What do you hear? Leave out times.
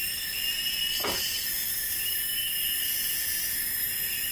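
Chorus of forest insects: a steady high-pitched whine and a layer of repeated pulsing chirrs.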